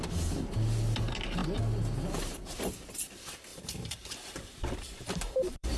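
Keys jangling and clicking in a parked car, a scatter of small sharp rattles after a low rumble stops about two seconds in. A steady low hum starts abruptly near the end.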